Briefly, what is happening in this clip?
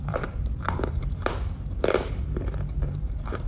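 Close-miked eating sounds: chewing, biting and wet mouth smacks on spoonfuls of soft food, with sharp clicks scattered throughout.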